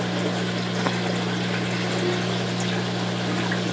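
Saltwater aquarium system running: a steady wash of circulating, splashing water with a constant low pump hum underneath.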